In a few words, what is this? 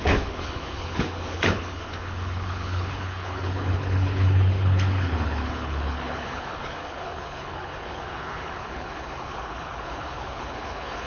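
car door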